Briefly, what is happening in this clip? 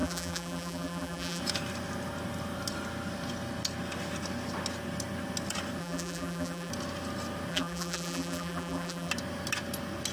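Metal spoons stirring and scraping frog meat in an aluminium cooking pot, with frequent sharp clinks of metal on the pot's side, over a steady hiss of the pot cooking on a gas stove.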